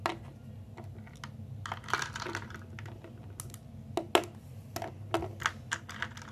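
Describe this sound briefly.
Small plastic toys and accessories being handled and set down on a wooden tabletop: scattered clicks, taps and light clattering, with a few brief rustling scrapes, over a steady low hum.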